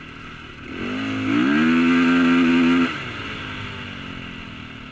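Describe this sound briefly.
KTM 450cc four-stroke single-cylinder dirt bike engine running as it is ridden across sand.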